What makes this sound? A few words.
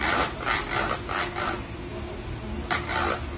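cat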